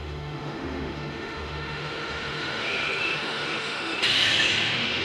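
Car driving on the road, heard from inside the cabin: a steady low engine hum under road and traffic noise. The noise turns suddenly louder and more hissy about four seconds in.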